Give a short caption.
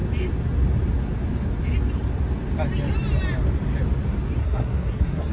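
Inside a bus cabin as it pulls away and drives on: a steady low rumble of engine and road noise.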